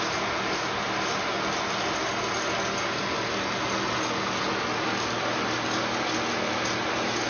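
Steady background hiss with a faint low hum underneath, unchanging throughout.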